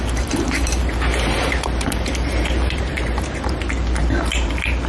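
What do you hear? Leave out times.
A kitten eating from a plate, its chewing heard close up as many small, irregular crisp clicks, over a steady low hum.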